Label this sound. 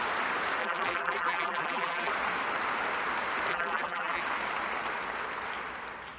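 audience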